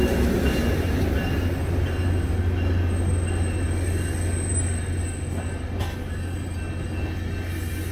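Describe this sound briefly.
New Mexico Rail Runner Express commuter train running past the platform with a steady low rumble.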